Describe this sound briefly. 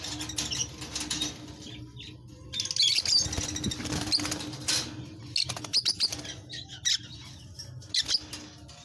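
Caged lovebirds chirping in many short, high, sharp calls, with wing flapping and clicks scattered among them. A steady low hum runs underneath.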